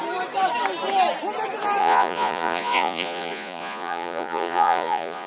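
Several people chattering and calling out at once, their voices overlapping, with a brief hiss about two and a half seconds in.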